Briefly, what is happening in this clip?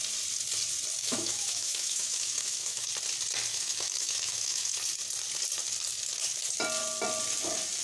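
Matumbo (beef tripe) sizzling as it dry-fries in a pan. A steady hiss is dotted with many small crackles and the scrape and tap of a wooden spoon stirring it.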